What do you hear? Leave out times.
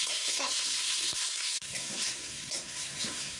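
Sliced onions frying in hot oil in a steel wok, sizzling, while a metal spatula stirs them and clicks and scrapes against the pan.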